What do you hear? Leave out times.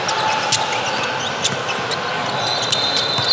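Basketball dribbled on a hardwood gym floor, sharp bounces scattered through, with sneaker squeaks and steady background gym noise.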